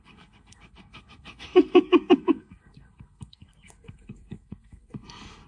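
Dog panting fast in short, even breaths about six or seven a second. The pants turn loud and voiced about one and a half seconds in, then fade, with a breathy huff near the end.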